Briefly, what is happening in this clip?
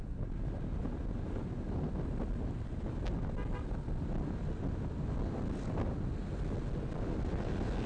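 Wind rushing over the microphone of a moving motorcycle.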